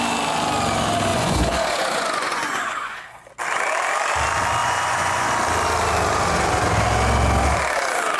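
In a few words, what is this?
reciprocating saw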